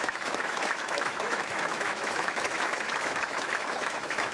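Banquet audience applauding, a dense steady clapping of many hands.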